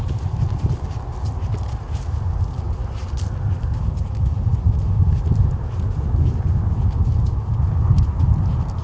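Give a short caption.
Footsteps crunching through snow and corn stubble, over a steady low rumble on the camcorder's microphone.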